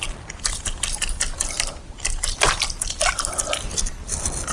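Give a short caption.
A fishing lure being retrieved across the water on rod and reel.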